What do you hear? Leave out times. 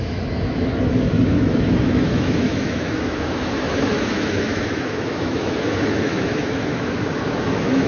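A PKP Intercity EP07 electric locomotive and its passenger coaches pass along the platform.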